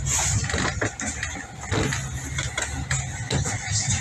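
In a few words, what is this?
clothes iron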